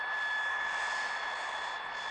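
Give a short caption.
Aircraft engine noise: a steady high whine over a rushing roar.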